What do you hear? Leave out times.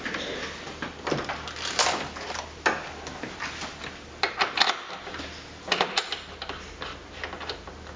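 Hands working on a ventilator's casing and tube fittings.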